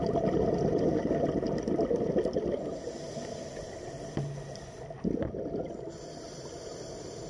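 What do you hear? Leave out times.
Scuba diver breathing through a regulator underwater: a hiss on each inhale, alternating with bubbling exhaust on the exhale. Three inhales with one exhale between them, and a few sharp clicks.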